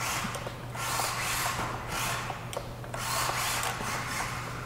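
Kyosho Mini-Z MA-020 drift car running: its small electric motor whirs in surges as the throttle is applied and released, rising and falling about once a second, with its hard plastic drift tyres sliding on the foam track.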